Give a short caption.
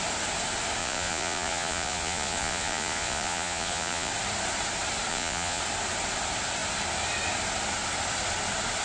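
Many fountain jets splashing steadily into a basin: a constant rush of falling water.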